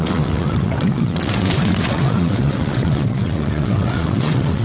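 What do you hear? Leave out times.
Wind buffeting the camcorder's microphone over open river water.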